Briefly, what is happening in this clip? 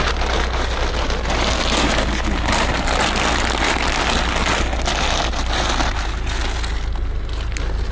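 Continuous rustling and crackling with many scattered sharp clicks, over a steady low rumble.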